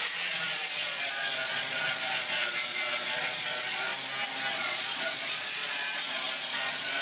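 Handheld angle grinder running steadily against sheet steel, throwing sparks; its whine wavers up and down in pitch as the load on the disc changes.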